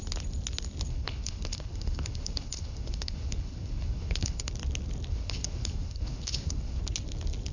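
Wood fire burning in a fireplace: logs crackling and popping in irregular sharp snaps over a low steady rumble.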